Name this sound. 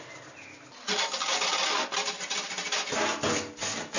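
scouring pad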